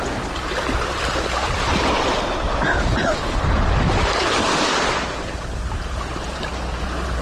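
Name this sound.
sea waves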